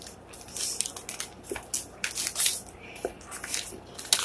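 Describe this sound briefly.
Sheets of paper rustling and crinkling as they are folded and handled, a string of short, irregular crackles and scrapes.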